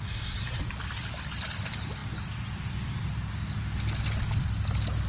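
Water splashing and sloshing as a hooked largemouth bass thrashes on the line, in two spells, over a steady low rumble.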